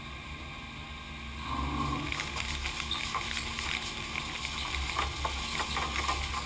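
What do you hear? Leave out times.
Mazak vertical machining centre boring holes at high spindle speed: a steady machine hum and low rumble.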